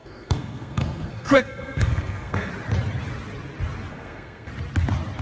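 A basketball being dribbled on a hard indoor court, with irregular bounces about one to two a second. A short high squeak a little under one and a half seconds in is the loudest sound.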